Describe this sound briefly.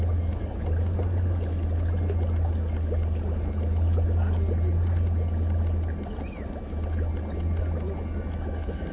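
Steady trickling water noise from an aquarium tank's aeration or filter.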